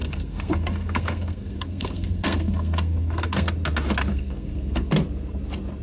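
Plastic parts of a coffee machine's mixer-bowl assembly clicking and knocking as they are handled and fitted back together, the loudest knocks about two and four and a half seconds in. A steady low hum runs underneath and fades about four and a half seconds in.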